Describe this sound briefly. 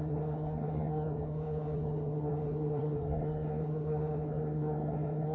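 Hangkai 15 hp outboard motor running steadily, pushing an inflatable boat along at speed. Its note holds one pitch throughout.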